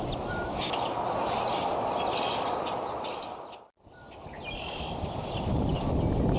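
Outdoor ambience at a bald eagle nest: a steady low background noise with scattered short, high bird chirps. The sound fades out to silence for a moment about three and a half seconds in, then comes back and grows louder.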